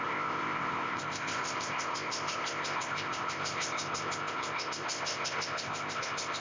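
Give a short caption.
Homemade wood lathe with a countershaft running steadily with a motor hum.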